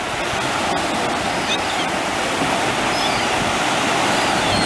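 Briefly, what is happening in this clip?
Waves washing and lapping, with many gulls calling in short high cries throughout.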